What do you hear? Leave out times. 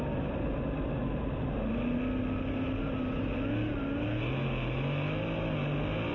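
Onboard sound of a winged dirt-track sprint car's V8 engine running at low speed.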